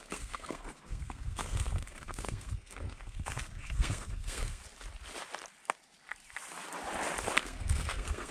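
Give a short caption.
Footsteps through dry grass and brush.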